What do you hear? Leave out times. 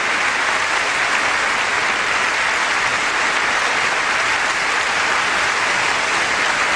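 A large concert-hall audience applauding steadily, a dense unbroken patter of many hands clapping.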